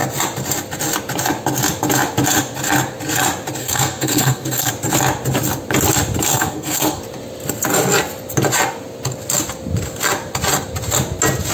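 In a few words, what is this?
spoon scraping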